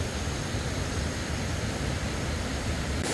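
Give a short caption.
Steady rushing noise with a deep rumble for most of its length.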